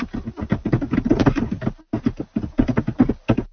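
Typing on a computer keyboard: a quick, steady run of keystrokes with a brief pause about two seconds in.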